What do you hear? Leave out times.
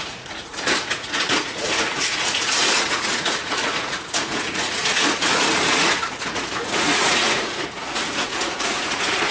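Christmas wrapping paper being torn and crumpled by hand as a present is unwrapped: a run of crackling, ripping rustles in uneven bursts.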